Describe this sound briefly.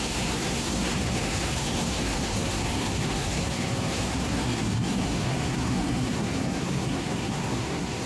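Artificial garden waterfall splashing into a shallow pool: a steady rush of falling water.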